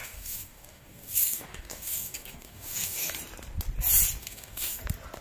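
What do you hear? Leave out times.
Straw broom sweeping.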